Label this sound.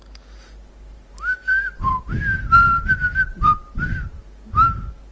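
whistling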